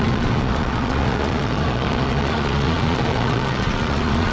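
Semi truck's diesel engine running steadily at low speed, heard from inside the cab, with a faint fast ticking over it.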